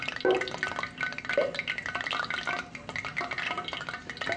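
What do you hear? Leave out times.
A spoon stirring and scraping refried beans warming in a metal frying pan.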